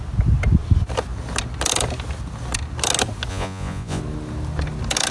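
Plastic ratchet lift of a toy car-hauler playset being pumped up with its lever: three short bursts of rapid clicking.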